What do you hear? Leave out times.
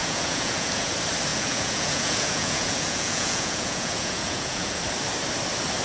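Heavy storm surf breaking on a rocky shore: a steady, loud rush of churning water.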